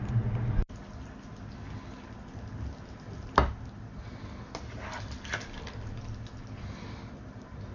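Saucy pork curry being spooned from a pan with a slotted spoon: faint wet dripping and slopping of the sauce, with one sharp clack of the spoon about three seconds in and a few softer scrapes a couple of seconds later.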